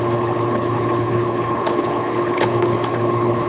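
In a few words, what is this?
machine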